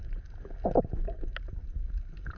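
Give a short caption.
Water gurgling and bubbling heard from underwater, muffled.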